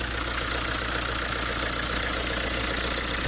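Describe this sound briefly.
Mitsubishi Canter's 4D30 four-cylinder diesel engine idling steadily.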